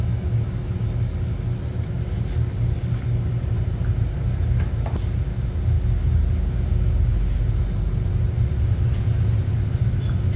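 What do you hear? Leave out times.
Steel nail nipper snipping toenails.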